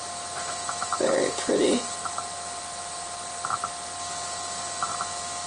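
Steady electrical hum from the recording setup, with scattered faint clicks and two short murmured voice sounds about one and a half seconds in.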